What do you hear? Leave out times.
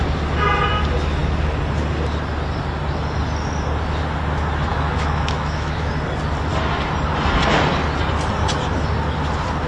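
Steady outdoor city background noise, with distant traffic.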